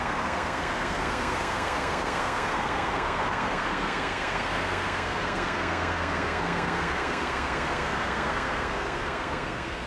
Perugia, Italia - the mouth of the Kennedy tunnel
traffic in front of the tunnel
[XY: smk-h8k -> fr2le]